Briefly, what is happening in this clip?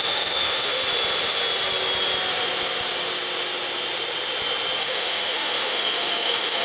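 Electric chainsaw mortiser cutting a mortise into a large cedar timber. After a few clicks.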